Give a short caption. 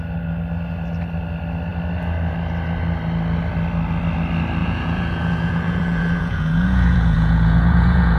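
Paramotor engine and propeller running steadily, its pitch drifting up and down.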